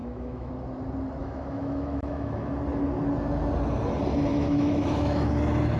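Single-deck regional bus driving past close by. Its engine rumble and a steady whine rise slightly in pitch and grow louder as it approaches, loudest about four and a half to five and a half seconds in as it passes and pulls away.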